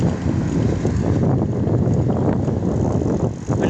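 Wind buffeting the microphone of a phone carried on a moving bicycle: a loud, unsteady low rumble.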